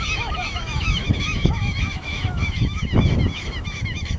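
Many birds calling at once: a dense, continuous stream of short arched chirps overlapping one another, over a low rumble.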